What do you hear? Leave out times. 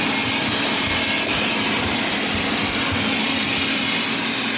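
Wyze robot vacuum running: a steady whirring hum of its suction fan and brushes, with a few dull knocks along the way.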